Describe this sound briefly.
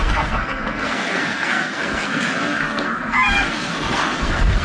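A mixed farmyard flock of ducks and chickens calling over one another: a steady din of quacks and clucks.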